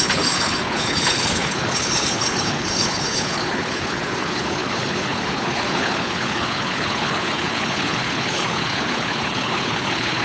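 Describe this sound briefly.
Freight train's tank cars rolling past.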